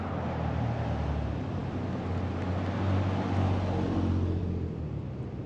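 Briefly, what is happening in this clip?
A motor vehicle passing.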